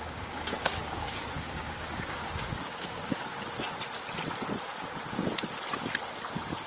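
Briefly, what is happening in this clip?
Hands digging and squelching in wet mud, with scattered short wet slaps and clicks. Steady wind noise on the microphone and running water lie underneath.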